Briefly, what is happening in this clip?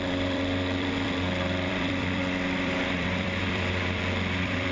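A single-engine light aircraft's piston engine and propeller at takeoff power through the takeoff roll and climb-out: a steady drone under heavy wind rush on the wing-mounted camera.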